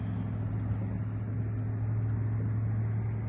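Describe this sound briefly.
Boat motor running steadily with a low, even hum.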